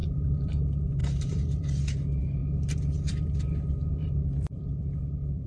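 Steady low hum inside a parked car's cabin with the engine running, with a few faint clicks and one sharper click about four and a half seconds in.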